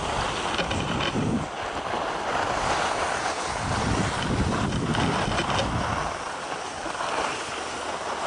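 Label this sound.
wind noise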